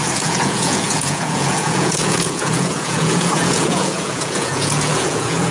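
Toyota 4x4's engine running at low, steady speed as the vehicle crawls along, with scattered cracks and crunches of twigs and leaf litter.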